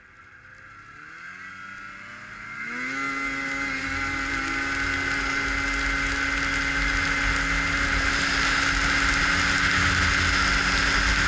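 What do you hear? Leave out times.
2006 Arctic Cat F5 snowmobile's 500 cc two-stroke engine accelerating hard at wide-open throttle.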